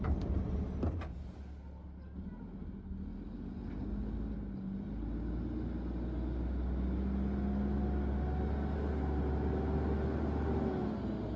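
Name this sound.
garbage truck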